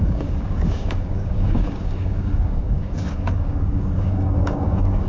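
Wind rumbling on the microphone, with a few sharp clicks and scrapes from boots on sandstone and the steel chain handrail.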